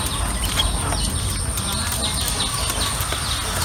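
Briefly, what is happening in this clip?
Domestic ducklings pecking at grain in a metal basin, their bills and feet making rapid, irregular clicks on the metal.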